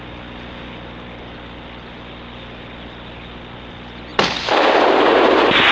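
A single rifle shot from a Savage Model 12 bolt-action in .223 Remington, about three-quarters of the way through, its report trailing off over roughly two seconds.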